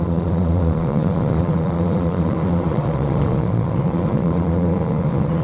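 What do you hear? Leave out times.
KiHa 40 diesel railcar's engine idling steadily, heard from inside the cabin.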